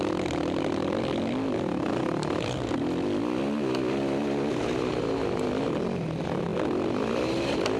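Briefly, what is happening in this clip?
Racing quad (ATV) engine heard from on board, running hard around a dirt motocross track. Its pitch climbs and falls again and again as the throttle is opened and shut through the corners and jumps.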